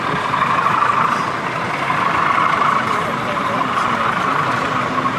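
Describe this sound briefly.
Steady diesel engine sound from a sound-fitted OO gauge model Class 37 locomotive, heard over the chatter of a crowd in an exhibition hall.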